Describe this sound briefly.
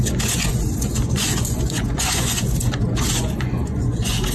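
Fingers crushing slippery, paint-coated Orbeez water beads against a plate.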